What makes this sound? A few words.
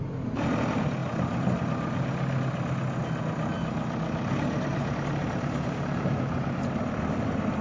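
tractor engine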